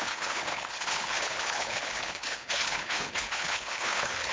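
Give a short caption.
Aluminium foil crinkling and crackling as it is pressed and crimped around the rim of a baking dish by hand, with a few brief pauses.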